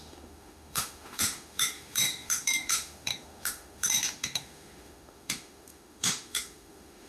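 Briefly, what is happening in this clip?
A toddler's plastic spoon clinking and tapping against a soup bowl in quick, irregular strikes.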